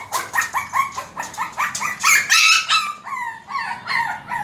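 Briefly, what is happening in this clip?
Shih Tzu puppy whining and yelping in runs of short, high, bending cries, wanting the door opened, with paws scratching and knocking at the glass door between the cries.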